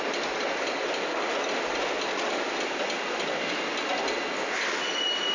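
Steady din of production-line machinery, with a few sharp metallic clanks, the loudest about two seconds in, and a brief thin high tone near the end.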